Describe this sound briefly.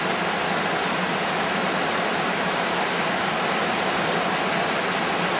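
Small waterfall on the Govdajohka river pouring into a rocky pool, with the river rushing over the stones below it: a loud, steady rush of water.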